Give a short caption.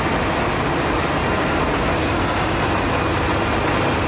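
Heavy diesel road-construction machinery running steadily: a loud, deep engine drone under a dense, unbroken noise.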